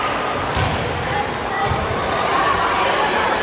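Spectators' voices and chatter echoing in a school gym during a volleyball rally. A single sharp smack of the volleyball being hit comes about half a second in, with a few duller thuds of the ball and players' feet on the hardwood.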